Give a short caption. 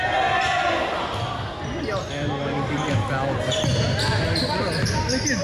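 Basketball dribbled on a hardwood gym floor during a game, repeated bounces echoing in a large gym over the talk of the players and the watching crowd.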